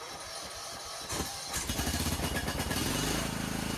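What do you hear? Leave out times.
Riding lawn tractor engine started with the key: a click.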